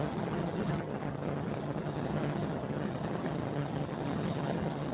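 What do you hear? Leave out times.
Steady rumble of tyres and wind from a vehicle driving across a steel-truss road bridge, with a few brief sharp ticks.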